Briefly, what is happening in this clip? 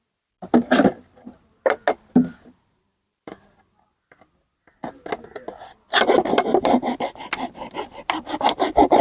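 Knife scraping and sawing at a plastic drink bottle, the thin plastic crackling under it; the bottle is too tough for the knife to cut through.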